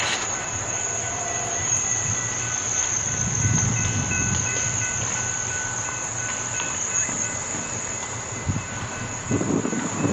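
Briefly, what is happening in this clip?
A train rolling by, its rumble swelling and fading, with a couple of sharp clanks. A steady, high-pitched insect drone runs underneath.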